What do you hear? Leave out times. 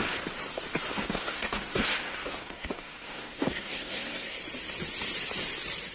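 Footsteps of hikers on a muddy dirt trail through tall grass, irregular steps, over a steady high-pitched hiss.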